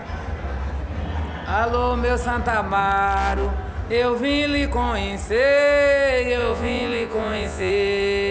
Ladeira do Carmo, Salvador - BA, Brasil - Samba da Dona Chica
Atividade requisitada para a disciplina de Sonorização, ministrada pela professora Marina Mapurunga, do curso de cinema e audiovisual da Universidade Federal do Recôncavo da Bahia (UFRB). Audio captado no Museu Casa do Benin.